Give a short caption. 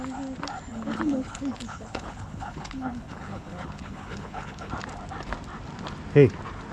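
A dog panting as it walks on a leash, with frequent light clicks of footsteps on a paved road.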